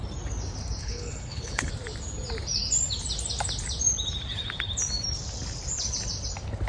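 Small birds singing in the hedgerow: quick high chirps and trills, one a fast repeated run, over a steady low rumble.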